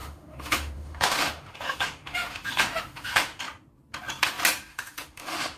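Plastic toy construction vehicle being handled and moved, giving irregular clicks, clacks and short rattles of plastic parts knocking together.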